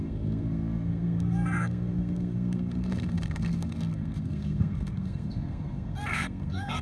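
A young long-tailed macaque giving short, high-pitched squealing calls: one about one and a half seconds in and two close together near the end, the second of these the loudest. A steady low hum runs underneath and fades about four and a half seconds in.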